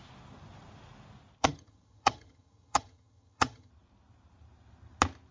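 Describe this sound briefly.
Ball-peen hammer striking a 6-inch drill bit, driving it into the tread of a car tyre.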